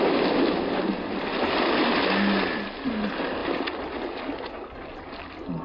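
A child plunging headfirst into an inflatable paddling pool, with a sudden loud splash, then water sloshing and churning as the child thrashes about in it.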